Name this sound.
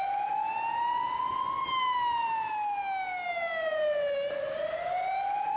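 ambulance siren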